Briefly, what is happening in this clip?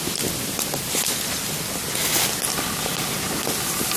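Hands working a small carved wooden stopper and paracord close by: scattered, irregular sharp clicks and taps.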